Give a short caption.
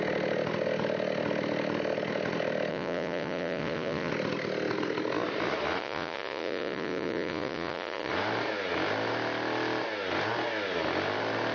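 McCulloch 440 two-stroke chainsaw running loud, its pitch sweeping up and down as the throttle is worked.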